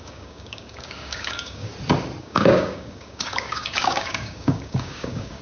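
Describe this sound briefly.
Floured chicken wings being dipped by hand into a steel bowl of water and pressed into flour: scattered drips and small splashes with soft squishing and patting.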